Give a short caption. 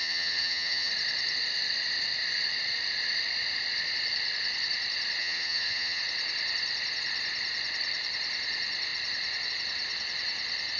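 Steady chorus of night insects, a continuous high trilling.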